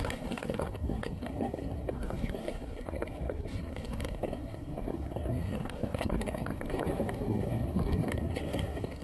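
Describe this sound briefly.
Mountain bike rolling fast over rocky, stony singletrack: a steady low rumble of tyres on rock and gravel, with frequent sharp clicks and knocks as the bike rattles over stones.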